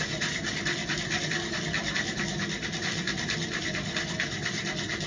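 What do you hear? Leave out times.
Metal cocktail shaker being shaken hard.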